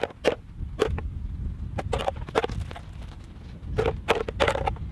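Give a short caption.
Hollow plastic pigeon decoys tossed onto a pile, landing on one another with irregular sharp clacks and knocks, over a steady low rumble.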